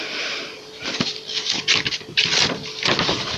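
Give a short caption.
Handling noise from a phone held close to its microphone.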